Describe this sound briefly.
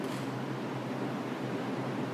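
New York City Subway R142-family train leaving the platform, with a dense steady rumble of the cars.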